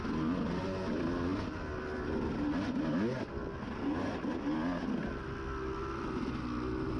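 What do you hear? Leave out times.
Honda CR250 two-stroke dirt bike engine revving up and down as the rider works the throttle along a motocross track.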